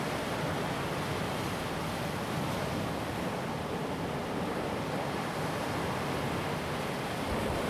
Sound of the waves
Zoom H2n MS +XY
Lyudao Township, Taitung County, Taiwan